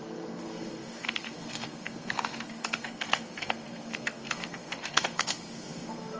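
Password being typed on a computer keyboard: an irregular run of key clicks starting about a second in and lasting some four seconds.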